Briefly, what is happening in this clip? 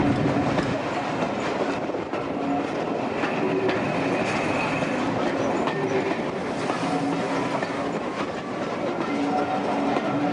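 Train of passenger coaches rolling past slowly on curved track, the wheels clattering over rail joints and pointwork, with a few held tones coming and going.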